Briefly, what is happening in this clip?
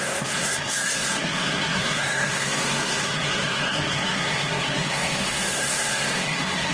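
Wood lathe running with a steady motor hum while wood is worked on the spinning piece, giving a rough rubbing, rasping noise.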